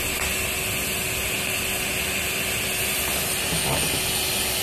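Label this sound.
vape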